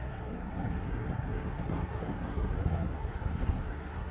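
Triumph Trophy 1200SE's inline three-cylinder engine running steadily at cruise, with wind and road noise.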